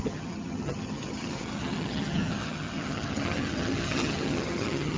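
Dragon's Mouth Spring, a hot spring in a cave, churning and sloshing steadily as hot water surges out with the steam, in low rumbling swells.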